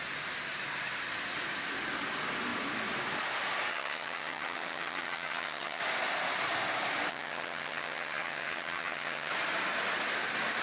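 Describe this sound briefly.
Several Marx Commodore Vanderbilt tinplate toy locomotives running together on three-rail track.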